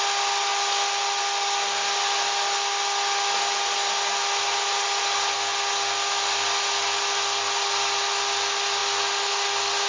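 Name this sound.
router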